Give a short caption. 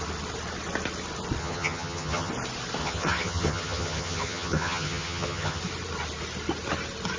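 Shrimp and cherry tomatoes sizzling in a hot skillet: a steady frying hiss, broken by scattered sharp clicks and knocks of a utensil against the pan.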